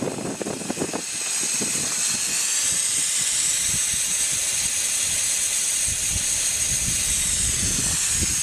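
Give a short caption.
Steady steam hiss from the SMC1 'Coffee Pot' steam motor coach standing at rest, with steam escaping beneath its cylinder and valve gear.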